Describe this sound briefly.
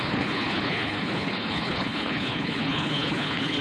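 A line of cars, motorcycles and a bus driving past with engines running and a steady traffic rumble.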